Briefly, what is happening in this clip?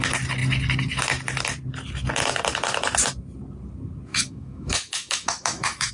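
A plastic stick scraping and digging pressed powder blush out of the pans of a plastic compact, with scratchy crumbling.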